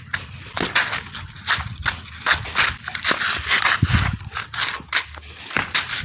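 Footsteps scuffing on a gritty concrete yard, about two to three steps a second.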